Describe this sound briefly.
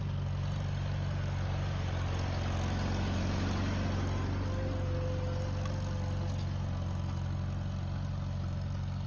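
Farmall tractor engine running steadily under the load of pulling a plow through garden soil.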